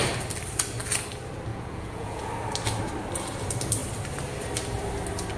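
Hands handling cardboard and clear sticky tape: a knock right at the start, then small scattered clicks and rustles as the tape is pressed onto the cardboard, over a steady low hum.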